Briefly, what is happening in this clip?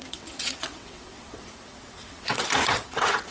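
Clear plastic clamshell box and its plastic sleeve being handled and opened.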